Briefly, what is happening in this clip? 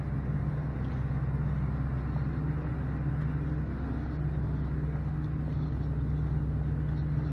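Engine of a small vehicle running steadily while driving along, a low even hum.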